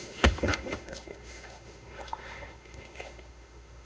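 A single bump on a handheld microphone about half a second in, followed by a few smaller clicks and then faint scattered clicks and rustles.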